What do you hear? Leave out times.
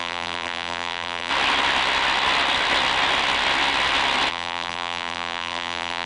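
Steady running noise inside a stock car rolling in neutral down pit road to park.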